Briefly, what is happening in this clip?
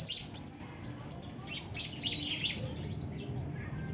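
Female kolibri wulung, a sunbird, calling.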